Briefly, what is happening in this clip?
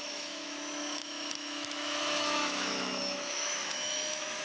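Align T-Rex 550 electric RC helicopter in flight.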